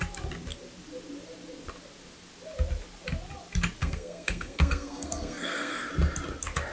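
Computer keyboard keys and mouse buttons being pressed: faint, scattered clicks and taps at an irregular pace.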